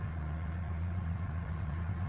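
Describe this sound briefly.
CSX GE diesel freight locomotives approaching with a steady low engine drone that grows slowly louder.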